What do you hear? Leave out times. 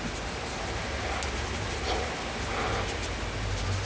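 Cloth rubbing back and forth over a wooden cleaver handle.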